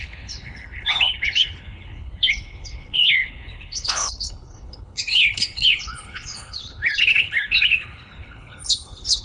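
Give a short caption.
Songbirds chirping and singing: a near-continuous run of short, varied, high-pitched phrases with only brief gaps between them.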